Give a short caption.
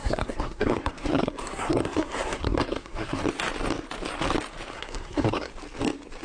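Hard ice chunks being bitten and chewed, picked up close by a clip-on microphone.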